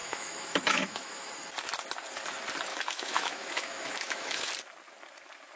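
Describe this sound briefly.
A knife cutting napa cabbage on a wooden cutting board: a few sharp knocks over a steady hiss.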